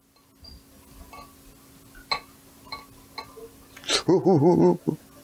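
A short wordless vocal sound with a wavering pitch about four seconds in, over a quiet room with a faint steady hum and a few faint light clicks.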